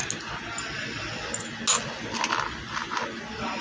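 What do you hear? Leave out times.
Small metal charms clinking against one another as a hand picks through a plastic box piled with them.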